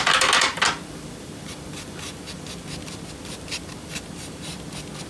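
A watercolour brush scrubbing paint on rough cotton rag paper, making faint irregular scratchy strokes. It is preceded by a louder burst of scratchy rustling lasting under a second, near the start.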